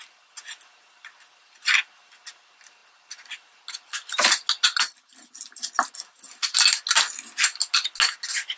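Magazine paper rustling and crackling as glued strips are pressed flat and smoothed by hand: a few soft rustles at first, then busier from about four and a half seconds in, with a rubber roller run over the paper near the end and one light tap.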